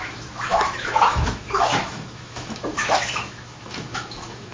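People climbing and stepping in a bathtub: scattered short squeaks and bumps against the tub.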